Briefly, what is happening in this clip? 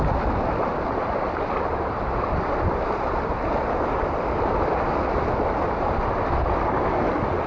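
Wind buffeting the microphone in a steady low rumble, over the wash of small sea waves breaking on shoreline rocks.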